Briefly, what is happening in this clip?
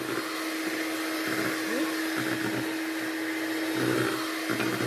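Kenwood electric hand mixer running at one steady pitch, its beaters whipping egg whites and sugar into meringue in a plastic bowl.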